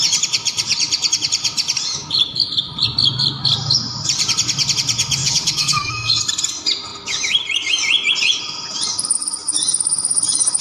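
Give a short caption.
Kolibri ninja (konin) sunbird singing.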